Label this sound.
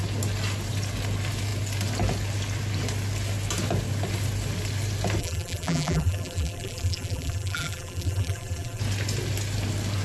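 frying pan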